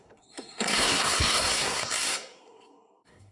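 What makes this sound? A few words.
impact driver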